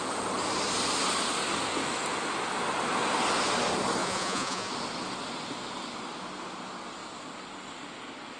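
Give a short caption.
Cars passing on a street.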